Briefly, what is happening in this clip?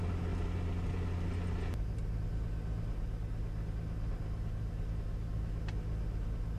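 Beechcraft A36 Bonanza's six-cylinder piston engine running steadily during a pre-takeoff run-up, with mixture and propeller full forward.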